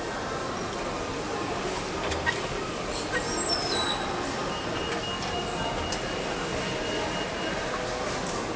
Nova Gorica, Slovenija, Kulandija - Vratca u Q